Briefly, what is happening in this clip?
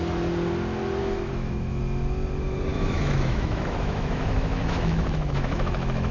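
A V8 muscle car engine revving hard at speed.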